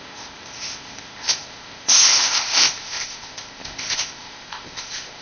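Rose-ringed parakeets feeding at garden seed feeders: scattered short, scratchy, high-pitched sounds, with one loud hissing burst lasting about a second, a little over one and a half seconds in.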